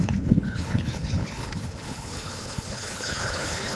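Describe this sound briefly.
Traxxas E-Revo brushless RC truck's electric motor whining up and down in about four bursts as it speeds up and slows, with its tyres hissing through snow and slush.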